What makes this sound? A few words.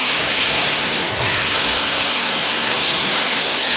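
vacuum cleaner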